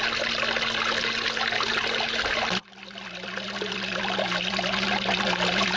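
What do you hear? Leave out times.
Water running through a small homemade drop riffle sluice, a steady trickling flow.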